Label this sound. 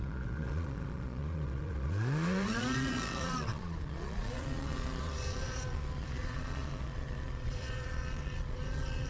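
snowmobile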